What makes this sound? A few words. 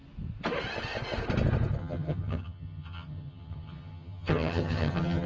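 mower engine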